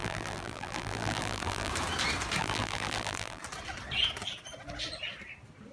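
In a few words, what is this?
pigeon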